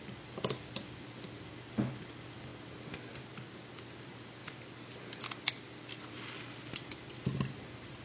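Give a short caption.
Handling sounds of an Element Case Vapor aluminium bumper being taken apart.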